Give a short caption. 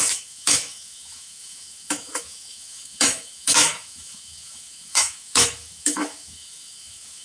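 Slotted spatula knocking and scraping against a frying pan while stirring bread cubes frying in oil, about twenty sharp knocks spaced irregularly.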